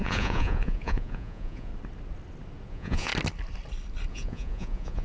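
Shallow bayou water splashing and sloshing as a large flathead catfish is released by hand, with one loud splash about three seconds in as the fish kicks away.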